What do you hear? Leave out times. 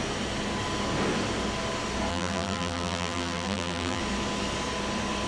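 Construction-site noise: a steady hum of machinery and engines.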